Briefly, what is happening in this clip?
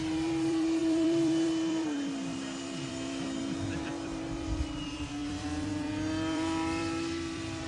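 Electric motor and propeller of a radio-controlled high-wing plane whining steadily in flight.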